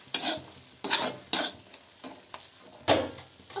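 Perforated steel spatula stirring and scraping thick onion-tomato masala that is frying in oil in a metal kadai, in about half a dozen uneven strokes over a faint sizzle.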